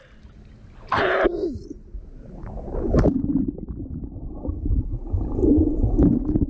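Muffled underwater rumbling and gurgling of lake water, heard through a camera microphone held under the surface, with a brief loud burst about a second in as it goes under.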